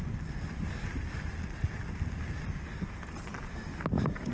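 Wind buffeting the microphone in a steady low rumble, with a quick run of sharp knocks near the end.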